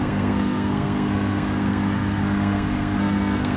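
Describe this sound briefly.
A steady low hum made of several held tones, over a faint even hiss, from some running machine.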